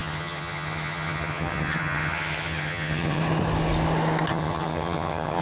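A steady engine hum at one unchanging pitch, slowly growing louder, with a few light clicks.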